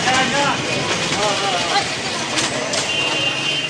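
Street noise with people talking in the background and traffic, and a high-pitched horn sounding for about a second near the end.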